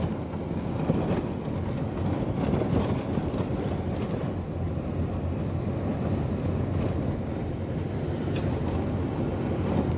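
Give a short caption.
4x4 driving fast over sand, heard from inside the cabin: steady engine and tyre noise with a few light knocks.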